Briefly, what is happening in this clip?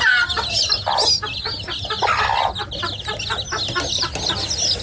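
A brood of week-old chicks peeping continuously, many short high-pitched peeps overlapping in a dense chorus.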